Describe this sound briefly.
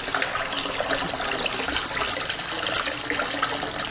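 Water poured from a plastic jerrycan into a large plastic tub of liquid, splashing steadily.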